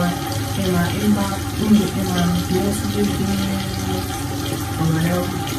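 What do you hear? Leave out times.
Bathroom sink tap running steadily.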